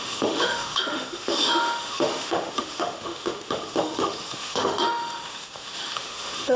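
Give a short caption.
Chopped onions sizzling in hot oil in a metal pot, with a spoon stirring and scraping against the pot in quick strokes.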